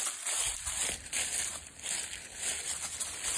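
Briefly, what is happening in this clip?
Footsteps of a person and a dog crunching and rustling through dry fallen leaves, an irregular run of crackles.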